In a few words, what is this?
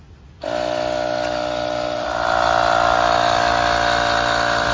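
tire inflator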